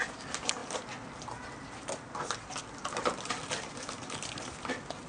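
Poodle puppies scampering in play, with irregular light taps and scuffles from their paws and from hollow plastic ball-pit balls being knocked about.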